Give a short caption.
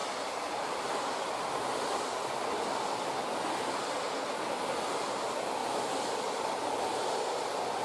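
Intermodal container flat wagons of a freight train rolling past at speed: a steady rumble of steel wheels on rail, with a regular clickety-clack of wheelsets in the later part.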